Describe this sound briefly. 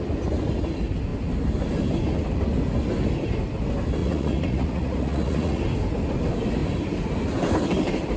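Freight train cars rolling past: steady wheel-on-rail noise with clickety-clack as covered hoppers and tank cars go by, swelling now and then.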